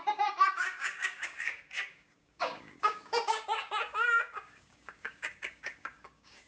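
Young child laughing hard in quick runs of high-pitched bursts, with a brief pause about one and a half seconds in, then shorter laughs.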